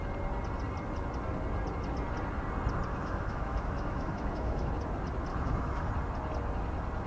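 Steady rush of flowing river water, with quick runs of faint, high-pitched ticks coming and going over it.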